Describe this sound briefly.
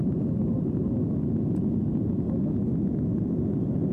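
Steady low rumble of a Boeing 757-200's engines and rushing air, heard inside the passenger cabin during the climb after takeoff.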